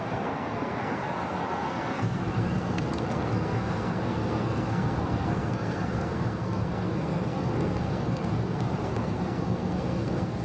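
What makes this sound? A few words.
engine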